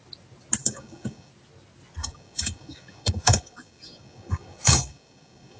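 Computer keyboard keystrokes: a scattered handful of separate taps, with one louder tap about four and a half seconds in.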